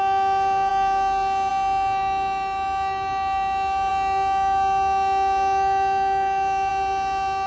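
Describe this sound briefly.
Federal Signal Model 2 rotating outdoor warning siren sounding its full-alert steady tone at full speed: one steady low pitch held throughout, swelling and fading slightly in loudness.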